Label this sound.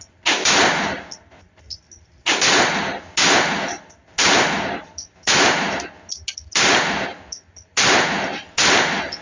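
pistol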